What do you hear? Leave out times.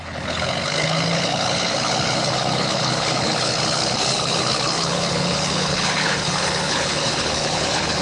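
John Deere 7710 tractor's six-cylinder turbodiesel running steadily under load as it works a seedbed with a front cultivator and a Lemken Kompaktor.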